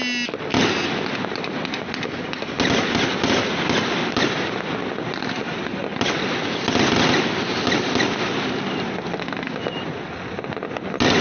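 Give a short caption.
Aerial fireworks bursting overhead.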